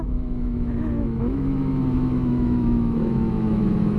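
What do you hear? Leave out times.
Sport motorcycle engine heard from the rider's seat under way, running steadily at cruising speed with a rumble of wind and road.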